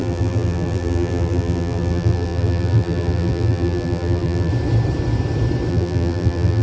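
Case IH 2388 combine running steadily while it unloads shelled corn through its unloading auger, heard from inside the cab: an even low drone with a thin, constant high whine above it.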